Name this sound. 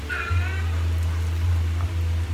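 spoon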